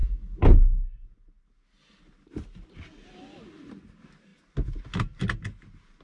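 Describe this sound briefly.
A driver moving about in a car's front seat.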